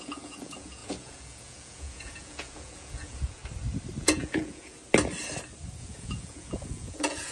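Scattered clinks and knocks of kitchen utensils against a paella pan, some ringing briefly, the loudest about halfway through.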